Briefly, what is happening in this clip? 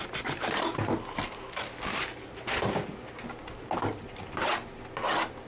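Plastic shrink wrap and packaging of a Bowman Chrome baseball-card hobby box being torn open and handled, in a string of irregular crinkles, crackles and short rips.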